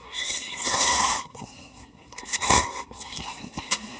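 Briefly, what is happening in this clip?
Instant cup noodles being eaten with chopsticks.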